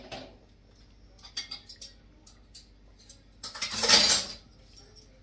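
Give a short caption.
Kitchen clatter of dishes and cutlery: a run of separate clinks and knocks.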